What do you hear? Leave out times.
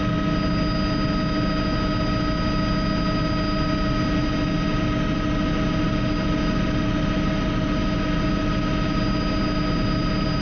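Helicopter in steady flight, heard from inside the cabin: a constant drone of engine and rotor with several steady whining tones over it, unchanging throughout.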